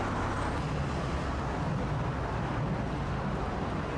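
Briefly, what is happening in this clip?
Busy city road traffic.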